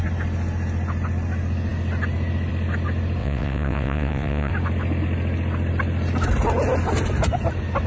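Chickens clucking in short scattered calls, with a louder flurry about six seconds in, over a steady low hum.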